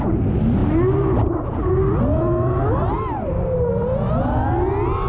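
Armattan Chameleon FPV quadcopter's Armattan Oomph 2206 2300 KV brushless motors and propellers whining. The pitch swoops up and down with the throttle: a quick rise and fall about three seconds in, then a long climb that drops off sharply at the end. A low rumble of wind runs under the whine.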